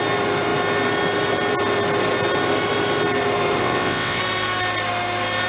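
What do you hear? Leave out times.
Bed truck's engine running with its winch engaged, a steady mechanical whine.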